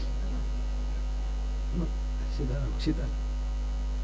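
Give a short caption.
Steady electrical mains hum in the microphone and sound system.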